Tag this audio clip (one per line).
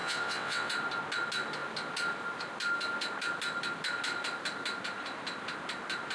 ambience
flagpole